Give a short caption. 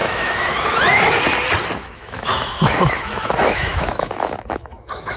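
Traxxas E-Revo 2.0 RC monster truck's electric motor whining as it is driven through snow.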